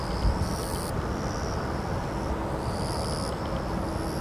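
Insects buzzing in the grass in repeated high-pitched spells about a second long, over a steady low rumble.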